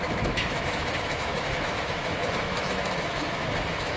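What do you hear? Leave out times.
Steady storm wind blowing over the microphone, a churning, even rush with rumble in the low end.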